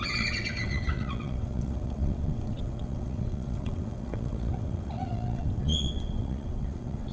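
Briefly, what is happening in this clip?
Bald eagle calling.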